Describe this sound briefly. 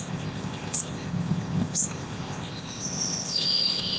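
Birds chirping.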